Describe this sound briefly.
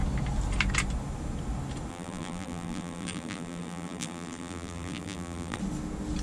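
Metal laptop-mount arm and brackets being handled and repositioned.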